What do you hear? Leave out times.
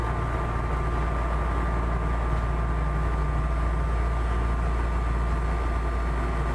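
Odakyu 1000-series electric train standing at a station with its traction motors silent: a steady drone of the car's air conditioning under a constant electrical whine.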